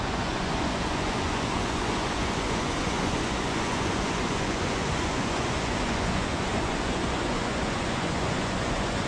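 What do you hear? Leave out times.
Waterfall: a steady rush of falling water with no break.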